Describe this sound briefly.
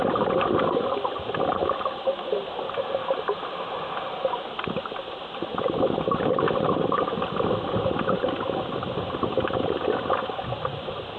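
A scuba diver's exhaled bubbles gurgling out of the regulator, heard underwater.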